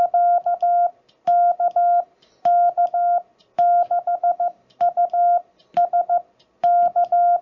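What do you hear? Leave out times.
Morse code (CW) sidetone from a ham transceiver, a steady beep of about 700 Hz keyed on and off in dots and dashes by a homemade key. It comes in groups of characters with short gaps, and the key's contacts click at the presses.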